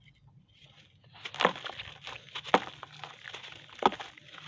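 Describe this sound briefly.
Dried red dirt crumbled by hand into a basin of water.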